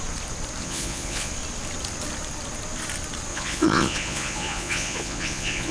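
A macaque gives one short call about four seconds in, over a steady high hiss and a few faint ticks.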